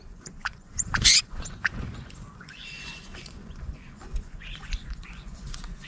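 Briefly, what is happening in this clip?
Small birds feeding at a seed-filled platform feeder: scattered short chirps and chip notes.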